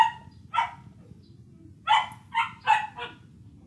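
Dry-erase marker squeaking on a whiteboard in six short, high-pitched squeaks, one for each pen stroke.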